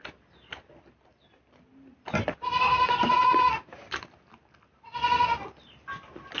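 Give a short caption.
Goat bleating several times, with a high, wavering call.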